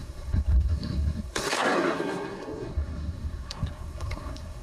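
A single shotgun shot about one and a half seconds in, fired at a duck that has just flushed, its report trailing off over about a second. A low thump comes just before it.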